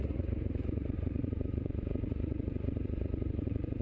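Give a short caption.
Honda CRF250L's single-cylinder four-stroke engine, fitted with an FMF exhaust, running as the bike is ridden along a dirt trail.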